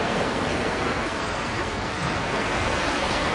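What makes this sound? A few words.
ocean waves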